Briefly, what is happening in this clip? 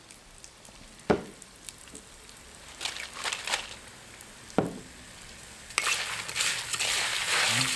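Spices dry-roasting in a little oil in an uruli, a wide metal pan: seeds and dried red chillies sizzling and rustling as a wooden spoon stirs and scrapes them, with several sharp knocks of the spoon against the pan.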